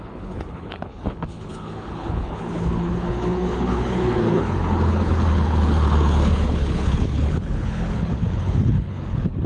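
A motor vehicle passing close by on the street, its engine and tyre noise swelling over a few seconds, loudest about midway, then dropping away near the end.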